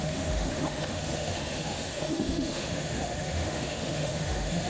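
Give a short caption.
Kitchen faucet running in a steady stream onto a raw whole chicken being rinsed by hand in the sink, the water splashing off the bird.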